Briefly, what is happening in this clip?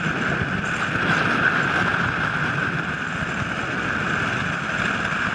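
Freefall wind rushing past a skydiver's camera in its housing: a steady, muffled rush.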